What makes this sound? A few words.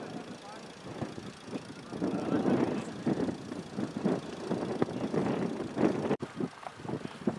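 voices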